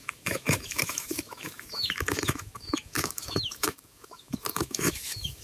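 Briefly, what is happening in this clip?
Pruning shears snipping and slicing through packing tape and cardboard on a shipping box, with crackling and rustling as the box is cut open. Short, high, falling bird chirps repeat in the background.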